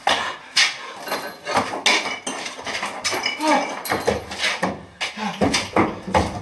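A man's thumps and knocks against a wall and on the floor, many sharp hits in a row, with short whimpering, groaning sounds from his voice about three and a half seconds in and again near the end.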